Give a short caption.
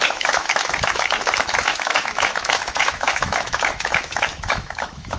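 A small crowd applauding.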